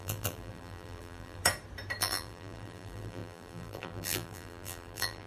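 A metal teaspoon clinking against a steel jar and a ceramic mug as powdered sugar is spooned into the mug: several sharp, scattered clinks, the loudest about one and a half seconds in.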